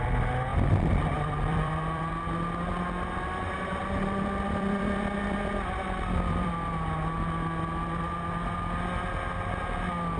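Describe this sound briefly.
Rotax Mini Max 125cc two-stroke kart engine heard onboard at race pace. Its pitch drops off the throttle into corners and climbs again on acceleration, several times over.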